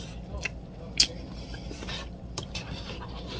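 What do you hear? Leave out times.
A person eating noodle soup: chewing and sips from a paper bowl.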